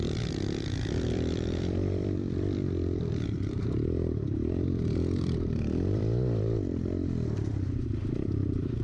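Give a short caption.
Kawasaki KLX110 pit bike's small four-stroke single-cylinder engine revving up and down as it is ridden along a dirt trail, with wind noise on the microphone.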